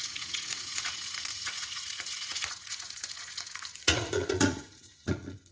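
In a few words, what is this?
frying food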